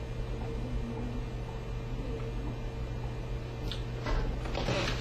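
Steady low electrical hum of room tone. From about four seconds in, rustling and a few knocks as the camera is handled and moved.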